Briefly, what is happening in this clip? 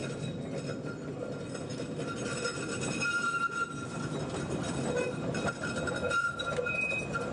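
HTM 1024 PCC tram running past on its rails. It grows louder as it comes closer, with a thin, steady high squeal from the wheels.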